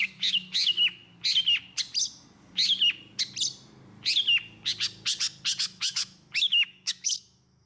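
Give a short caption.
Long-tailed shrike (pentet) singing agitatedly.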